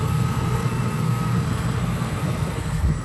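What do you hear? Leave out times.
Steady low mechanical hum with a faint steady whine over it, like an appliance or engine running.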